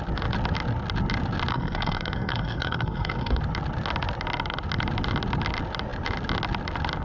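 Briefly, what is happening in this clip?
Riding noise of a road bike on asphalt.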